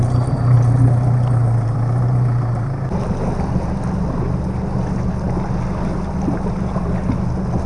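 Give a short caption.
Yamaha 185 hp outboard motor idling steadily just after starting.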